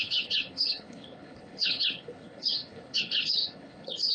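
A bird chirping: quick runs of two to four high chirps, repeated every second or so.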